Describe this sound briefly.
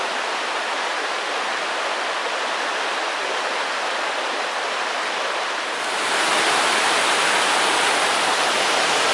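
The Black River rushing over rocks in rapids: a steady noise of flowing water.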